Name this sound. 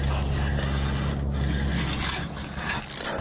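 water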